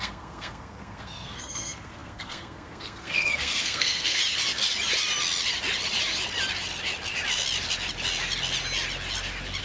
Rotterdam, Noordsingel - big birds eating breadcrumbs
seaguls, ducks and geese feasting on breadcrumbs, given by an old lady.
The Netherlands